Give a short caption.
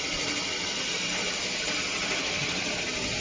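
CNC double-roller metal spinning machine forming a spinning sheet-metal workpiece, the roller pressing on the metal.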